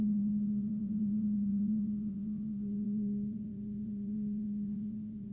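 A low, sustained ringing tone from a struck percussion instrument in a contemporary piece for piano and percussion. It sounds at the very start and then rings on with slowly wavering loudness, gently fading.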